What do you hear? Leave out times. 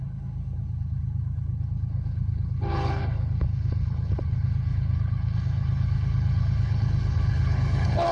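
Air horn of an approaching Florida East Coast GE ES44C4 diesel locomotive sounding for a grade crossing: a long blast, a short one.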